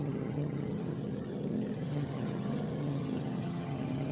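A motor vehicle's engine running close by, a steady deep hum.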